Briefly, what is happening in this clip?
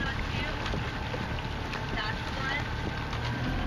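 Steady low running of a small motorboat engine with wind on the microphone, and faint voices carrying across the water from the rowing eight.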